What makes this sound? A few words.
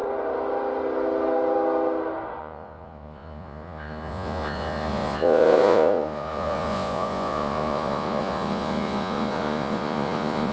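train horn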